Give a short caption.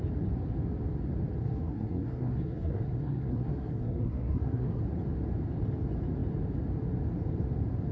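Steady airliner cabin noise during descent: an even, low rumble of engines and rushing air, with a faint steady hum.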